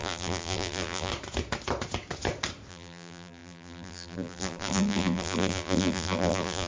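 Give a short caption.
A deck of oracle cards being shuffled by hand, a rapid run of soft card flicks and slaps.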